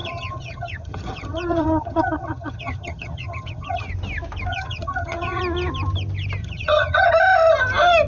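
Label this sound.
chicken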